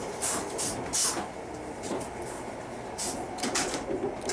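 Sapsan high-speed electric train running, heard from inside the passenger car: a steady rumble and hiss, with brief sharp ticks now and then.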